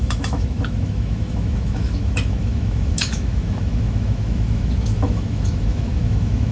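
Spoon and fork clinking and scraping against a metal pot in a few scattered light clicks, with eating sounds as a bite is taken, over a steady low hum.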